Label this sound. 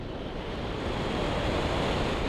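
wind noise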